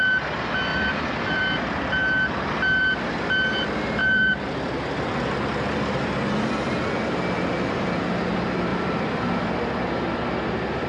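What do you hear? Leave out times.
Heavy diesel engine running steadily.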